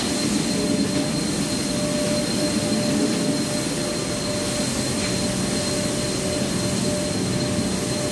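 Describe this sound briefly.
Portable motorized disinfectant sprayer running with a steady whine inside a metro car, spraying mist over the seats and poles.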